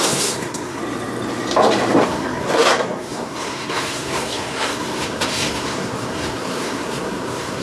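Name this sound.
water tap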